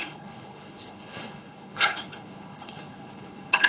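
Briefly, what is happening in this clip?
Small hard parts clinking and tapping against a radar mount's top plate as they are handled.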